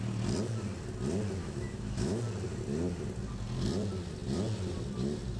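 Kawasaki Z H2's supercharged inline-four being revved through a Two Brothers aftermarket exhaust canister on a stationary bike: about seven short throttle blips, each rising and falling in pitch over the idle.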